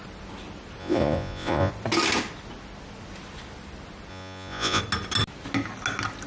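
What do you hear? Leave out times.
Metal spoon stirring in a glass measuring jug, clinking and scraping against the glass in scattered bursts.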